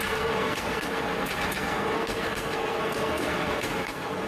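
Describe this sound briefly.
Koleje Śląskie 34WEa electric multiple unit passing.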